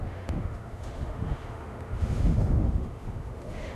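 Wind buffeting the camera microphone: a low, gusty rumble that swells loudest around the middle.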